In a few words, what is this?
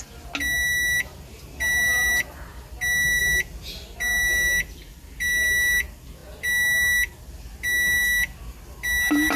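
warning beeper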